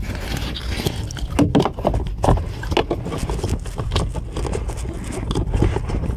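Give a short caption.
Hands working the plastic cabin air filter housing behind the glovebox: irregular plastic clicks and knocks with rustling as the filter and its cover are fitted.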